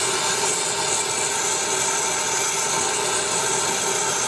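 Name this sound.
gas torch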